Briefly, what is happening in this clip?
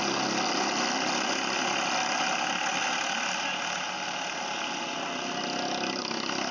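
Several racing kart engines running hard as a pack of karts passes. A dense, steady engine drone swells and fades as the karts come by, with a faint gliding engine pitch.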